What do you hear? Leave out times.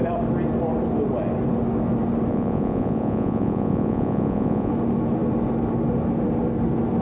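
Steady noise of a glassblowing studio's gas-fired furnace burners and overhead exhaust hood running, with a constant low hum.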